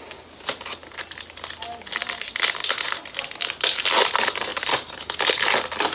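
Foil trading-card pack wrappers crinkling and rustling as hands handle them, with cards being sorted. Irregular crackles that grow busiest in the middle and die away near the end.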